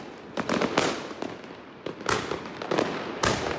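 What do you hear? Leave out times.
Pangu Yellow River 25-shot consumer firework cake firing in quick succession.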